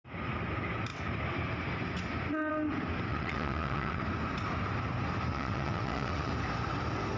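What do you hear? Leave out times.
Passenger train running steadily.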